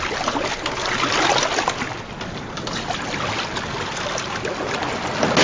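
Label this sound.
water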